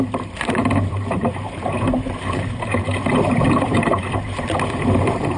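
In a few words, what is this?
water splashing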